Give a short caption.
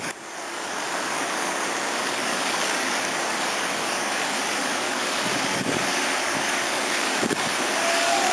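Steady wash of distant road traffic heard from high above the streets.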